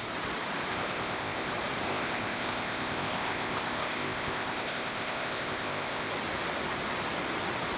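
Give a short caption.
Rushing stream water running over rocks, a steady, even rush.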